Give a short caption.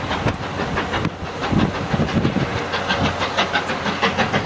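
Two-cylinder steam locomotive, BR Britannia Class 4-6-2 No. 70000 'Britannia', working hard to get a 12-coach train up to speed, its exhaust beating in a quick, even rhythm.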